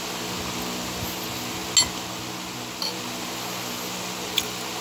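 Metal spoon and fork clinking against a bowl while eating: a few short clinks, the sharpest about two seconds in, over a steady low hum.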